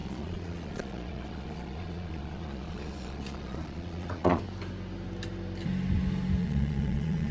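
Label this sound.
motor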